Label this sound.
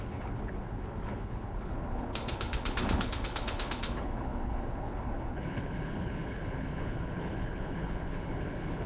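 gas stove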